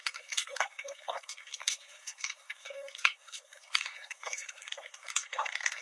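Irregular light clicks and scrapes of a Phillips screwdriver turning out the small screws of a plastic handlebar cover on a Honda Biz 110 scooter, with the loose screws picked up by hand.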